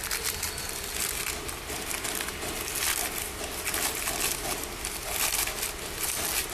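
Bubble wrap and a plastic bag crinkling and crackling in irregular bursts as hands unwrap new piston rings.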